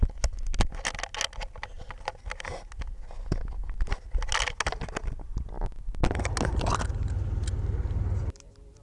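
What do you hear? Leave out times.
Handling noise of an action camera being fumbled with in the hand: many clicks, knocks and scrapes of fingers and plastic right on the microphone, over a low rumble.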